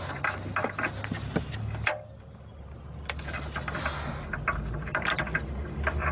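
Irregular metallic clicks and knocks of a socket wrench tightening a new upstream oxygen sensor, with a sharp click about two seconds in and a short pause after it.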